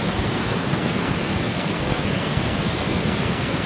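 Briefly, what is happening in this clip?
The River Irwell in flood pouring over a weir.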